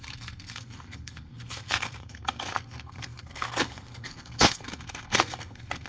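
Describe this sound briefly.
Foil wrapper of a trading-card pack being torn open and crinkled by hand: a run of crackles.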